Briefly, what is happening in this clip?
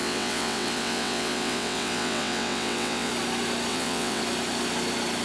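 Pressure washer running with a rotary surface cleaner spraying high-pressure water onto concrete: a steady, loud hiss over an even engine hum.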